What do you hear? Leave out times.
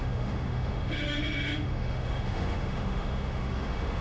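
MSRTC bus engine running on the road, its note rising and shifting a few times.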